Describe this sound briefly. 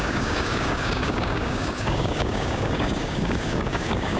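Wind rushing over the microphone with steady road and engine noise from a car driving along. No pauses and no single event stands out.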